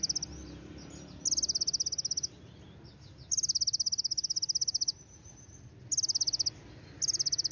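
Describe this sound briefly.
Caged male Van Hasselt's sunbird (kolibri ninja) singing its 'tembakan cililin'.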